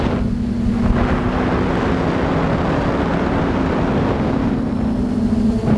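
TBS Discovery quadcopter's brushless motors and propellers droning at a steady pitch, heard from on board, with wind rushing over the microphone.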